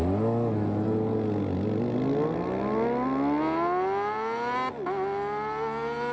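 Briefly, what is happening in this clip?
Kawasaki ZX-25R's inline-four through a Leo Vince GP Corsa Evo short full-system exhaust, heard from the rider's seat, pulling hard through the gears with several quick upshifts, each a brief break before the pitch climbs again.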